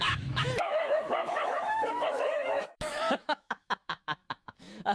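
A dog yelping and whining in a wavering pitch. After an abrupt cut, a quick run of short sharp calls follows, about four a second.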